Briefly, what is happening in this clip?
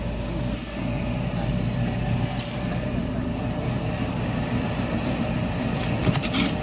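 Mini silage baler running, with a steady low machine hum.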